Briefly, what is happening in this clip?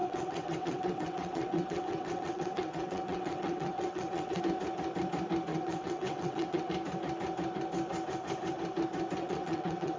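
YOKO portable computerized embroidery machine running and stitching.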